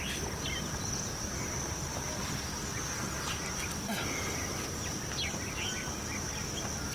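Steady high-pitched insect chirring, like crickets, with a few faint short chirps over it and a single sharp click about four seconds in.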